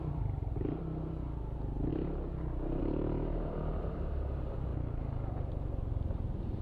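Yamaha Aerox 155 scooter's single-cylinder engine running at low riding speed, its note rising and falling slightly with the throttle.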